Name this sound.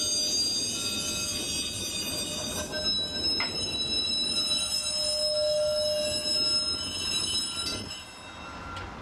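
streetcar wheels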